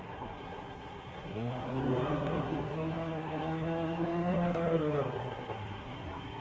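A rally car's engine under hard acceleration off-camera. It grows louder about one and a half seconds in, holds a steady pitch, then drops away near the end.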